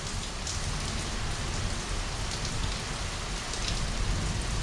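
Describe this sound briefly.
Heavy rain falling steadily, a dense patter of drops.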